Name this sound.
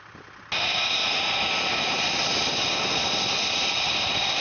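jet engine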